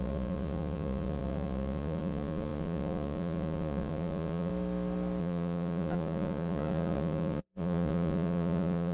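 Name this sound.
mains hum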